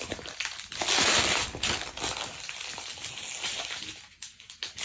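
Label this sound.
plastic bag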